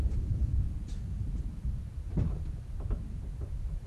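Chevrolet 6.0-litre Vortec V8 running at idle under the open hood after a fresh oil change: an uneven low rumble. Two sharp clicks come through, about halfway and again near the end.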